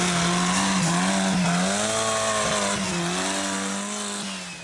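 A motor-vehicle engine running at steady high revs, its pitch wavering slightly, fading out near the end.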